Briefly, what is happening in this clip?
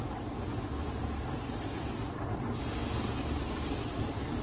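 Automotive paint spray gun hissing steadily as paint is applied, over a low steady rumble.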